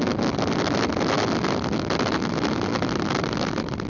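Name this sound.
kick scooter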